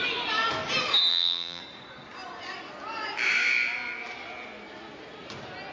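Shouting and chatter from spectators and players in a school gymnasium, with a referee's whistle blast about three and a half seconds in.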